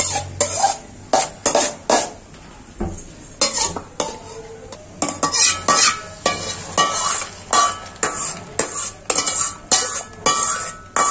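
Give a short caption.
A steel spoon scrapes and clinks against a stainless steel kadai in many quick strokes as cashews fry in ghee, ending as the pan is scraped out into the pot.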